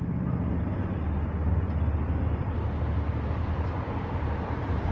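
Cars passing on a city street: a steady low engine rumble with tyre noise.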